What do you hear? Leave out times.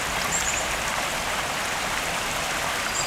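Shallow rocky mountain stream running between boulders.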